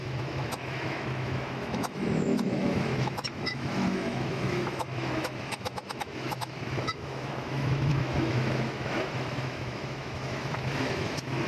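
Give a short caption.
A motor vehicle engine running steadily.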